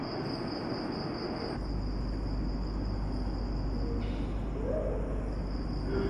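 Steady whir of ceiling and wall fans, with a constant high, thin trill above it. A low steady hum sets in about two seconds in.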